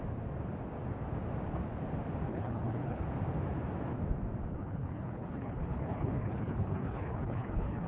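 Lava fountain of the Fagradalsfjall volcanic eruption: a loud, steady rushing rumble with a heavy low end and no breaks. Its higher part thins briefly about four seconds in.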